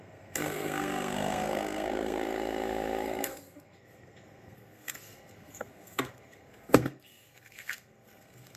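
Weston Harvest Guard vacuum sealer's pump runs with a steady hum for about three seconds, then cuts off suddenly. A few light clicks follow, with one sharp click about six and a half seconds in.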